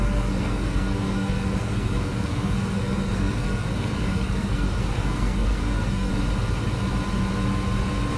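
A steady low droning hum with a few faint held tones above it.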